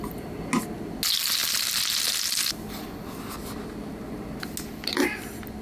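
Hot oil sizzling for about a second and a half as pieces of starch-coated canned mackerel fry for tatsuta-age. A light click comes just before it, and a couple of short utensil knocks about four and a half seconds in.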